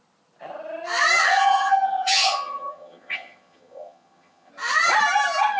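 Shih Tzu howling in two long, wavering bouts, the first lasting about two seconds and the second starting near the end. A short harsh burst comes near the end of the first howl.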